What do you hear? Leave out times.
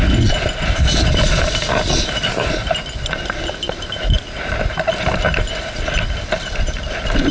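Footsteps and rustling of a person pushing through dry, tall grass.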